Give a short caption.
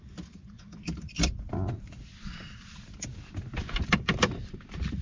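Irregular light clicks and rattles, like small objects being handled, over a steady low rumble.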